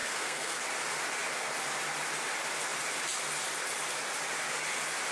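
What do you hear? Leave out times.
Steady rain falling on a cruise ship's mostly metal balcony and railing: a dense, even hiss that rattles around the metal. A faint low hum runs underneath.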